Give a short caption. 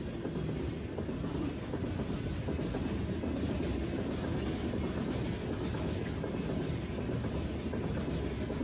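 Covered hopper cars of a freight train passing at speed.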